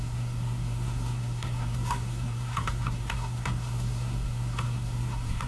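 Keystrokes on a Cooler Master MasterKeys Pro L mechanical keyboard with linear Cherry MX Red switches and thin stock ABS keycaps: sparse, irregular clacks with a quick run of several in the middle, over a steady low hum.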